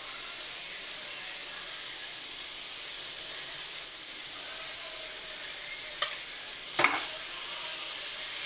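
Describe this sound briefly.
Grated paneer and sautéed onion, tomato and carrot sizzling steadily in a non-stick frying pan.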